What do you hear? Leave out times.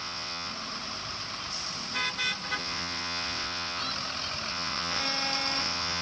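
School buses driving off on a wet road: engines running and tyres hissing on the wet surface.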